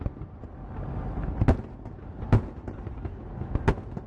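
Aerial firework shells bursting: three loud, sharp bangs about a second apart, with smaller cracks and a low rumble between them.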